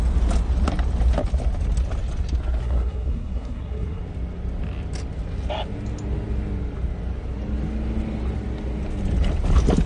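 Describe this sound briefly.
Off-road vehicle driving over desert sand, heard from inside the cabin.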